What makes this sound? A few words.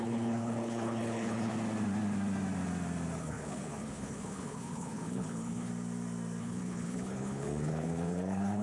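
engine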